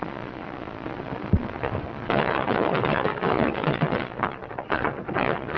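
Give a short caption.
Old optical film soundtrack hiss with a few isolated sharp cracks.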